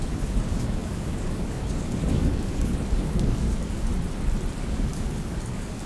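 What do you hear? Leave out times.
Steady rain with rolling thunder.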